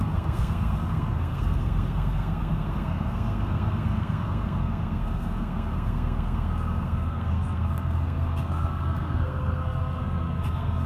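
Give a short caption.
Mercedes-Benz Citaro II city bus heard from inside: its engine and drivetrain running as the bus moves off and drives along.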